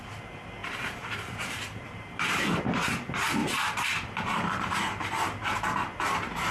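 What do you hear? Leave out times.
A paintbrush rubbing oil paint across a canvas.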